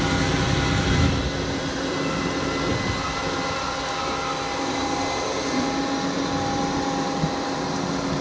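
Fire truck's aerial ladder in motion, its hydraulics and the truck's engine running steadily while the 109-foot ladder is raised, extended and rotated at the same time. A steady mechanical hum with a few held tones, its low rumble easing about a second in.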